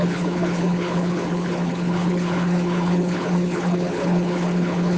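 Tour boat's engine running steadily, a constant low hum over an even rushing hiss, heard from on board while the boat cruises.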